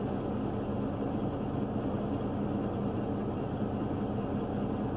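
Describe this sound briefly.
Semi truck's diesel engine idling, a steady unchanging hum.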